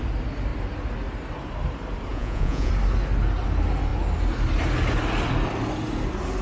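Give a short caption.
Street traffic with a heavy vehicle running close by.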